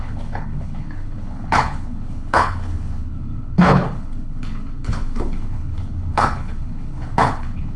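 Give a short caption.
Irregular sharp knocks and clacks, about ten of them.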